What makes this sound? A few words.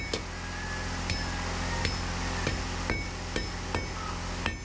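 hammer on anvil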